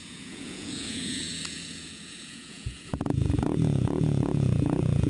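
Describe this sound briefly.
A low engine idle with swells of hiss from the wet surroundings.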